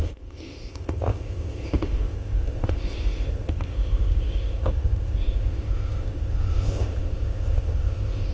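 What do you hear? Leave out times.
Steady low rumble of wind buffeting the microphone.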